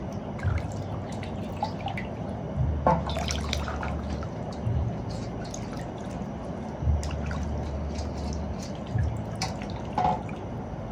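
Water dripping and splashing in an aluminium basin as hands wash and handle a plucked whole chicken, with scattered small splashes and a few low bumps.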